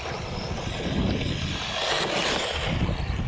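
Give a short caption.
Electric LC Racing rally RC car driving and sliding on loose dirt, with tyre and gravel noise and heavy rumble on the camera microphone.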